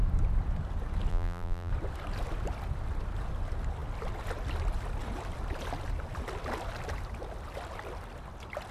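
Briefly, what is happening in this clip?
Ultrasonic dental scaler with its water spray, together with a suction tip, hissing and gurgling steadily while scaling tartar off lower front teeth, with occasional short sharp ticks.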